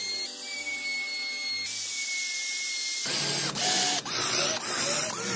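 A compact trim router runs with a steady high-pitched whine. About three and a half seconds in, it gives way to an electric drill boring into wood, its pitch wavering as the bit bites and frees.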